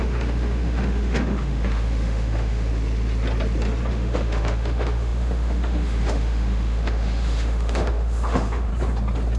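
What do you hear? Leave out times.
Excavator's diesel engine idling steadily, together with water rushing through a breach in a beaver dam. Occasional short clicks and snaps come through on top.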